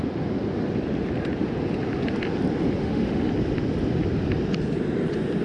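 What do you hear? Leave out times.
Steady wind noise on the microphone, a loud low rumble, with surf breaking on the beach underneath.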